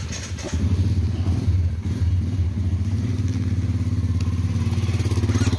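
Motorcycle engine running with a steady low beat while the bike is ridden slowly over a rough dirt track, getting louder about a second in.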